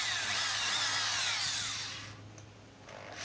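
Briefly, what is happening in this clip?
Hitachi DH18VB corded hammer drill boring into a wooden log.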